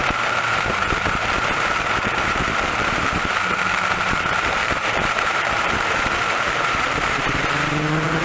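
Twin West Bend 820 two-stroke kart engines running at high revs at racing speed, with a steady rush of wind and track noise. About seven and a half seconds in, a lower engine note joins and the sound grows a little louder.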